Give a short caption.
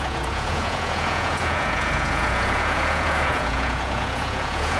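Heavy tank truck's diesel engine running under load on a climb, a steady low rumble with a hiss of tyre noise from a drive wheel.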